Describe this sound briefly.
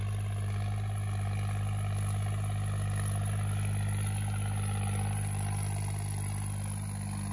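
John Deere 5310 tractor's diesel engine running steadily under load, pulling a reversible mouldboard plough through the field.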